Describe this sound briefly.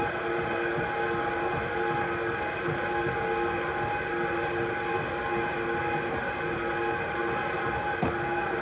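A steady mechanical running sound with several held tones over a noisy hum, unchanging throughout.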